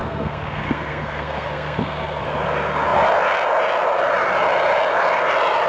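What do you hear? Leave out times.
RAF Eurofighter Typhoon's twin EJ200 turbofan jet engines: a loud, steady rushing jet noise as the fighter flies its display.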